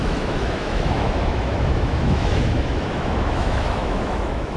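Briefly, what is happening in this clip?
Ocean surf washing and foaming against the rocks below, with wind on the microphone.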